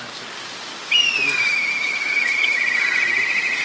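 A bird's long whistled call, faint and distant, starting about a second in. It drops slightly in pitch, then holds one steady note that turns faintly trilled near the end.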